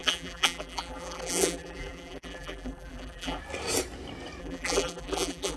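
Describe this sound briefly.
A person slurping and chewing saucy noodles, close to the microphone, in a series of short wet slurps.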